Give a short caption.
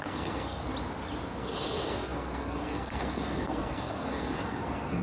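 Outdoor background noise with a steady low rumble and faint bird chirps.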